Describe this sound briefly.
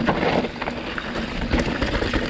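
Canyon Torque full-suspension mountain bike riding downhill on a rough dirt trail: tyres rolling and crunching over dirt and stones, with frequent knocks and rattles from the bike over bumps.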